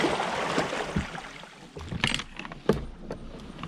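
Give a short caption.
Water churning and sloshing around a loaded canoe as it is paddled and pushed through a shallow, muddy marsh creek.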